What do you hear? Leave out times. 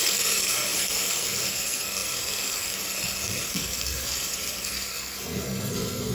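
Food sizzling in a hot frying pan.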